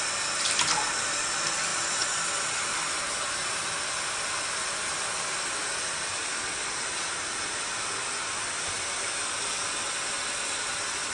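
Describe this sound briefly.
Bathtub tap running a thin stream of water into the tub near the drain, a steady, even splashing hiss.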